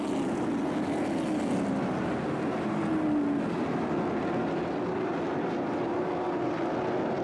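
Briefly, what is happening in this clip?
A pack of short-track race trucks racing at full throttle on a paved oval, many engines running loud at once. Their engine notes slide down and climb back up again and again as the trucks lift into the turns and accelerate down the straights.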